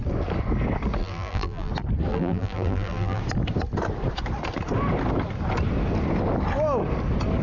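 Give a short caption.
Stunt scooter wheels rolling over concrete, with frequent sharp clacks and knocks as the scooter rides over ramps and edges, and wind rumbling on the microphone.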